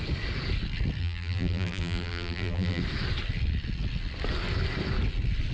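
Wind rushing over a rider-worn camera's microphone, with the dirt jump bike's tyres rumbling over packed dirt at riding speed.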